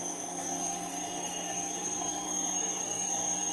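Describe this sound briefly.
Bosch Maxx 6 washing machine spinning at 1000 rpm: a steady high motor whine over a rushing hum.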